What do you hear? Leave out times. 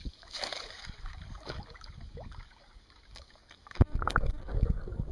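Water splashing and sloshing around a flat-coated retriever puppy swimming with a rope toy.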